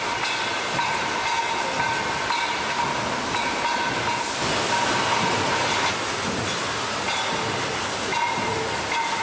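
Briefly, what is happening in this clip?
Concrete roof tile production line machinery running.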